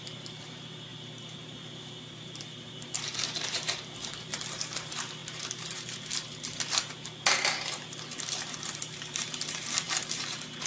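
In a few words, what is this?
plastic bag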